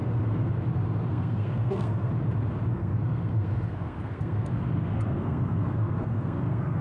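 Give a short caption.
Steady road noise inside a car's cabin at highway speed.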